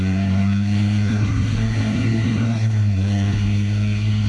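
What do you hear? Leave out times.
Classic racing motorcycle's engine at full throttle, heard from on the bike.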